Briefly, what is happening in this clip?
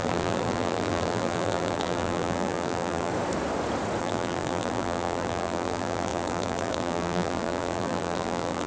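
Cicadas singing: a steady, high-pitched buzz from Okanagana bella.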